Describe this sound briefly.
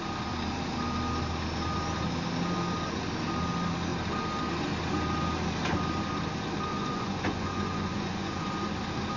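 Heavy diesel engines of construction machinery (an excavator and trucks) running.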